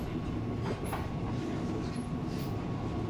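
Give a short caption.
Interior of a moving Taiwan Railway EMU500 electric multiple unit at speed: steady running noise of the wheels on the rails, with frequent irregular sharp clicks and a constant high tone.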